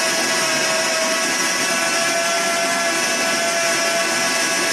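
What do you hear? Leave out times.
Preenex 1550W magnetic drill's motor running while its annular cutter bores through a 1-inch-thick mild steel block.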